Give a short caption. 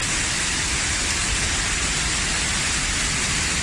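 Steady rush of running water from a mountain river, an even hiss with no pauses.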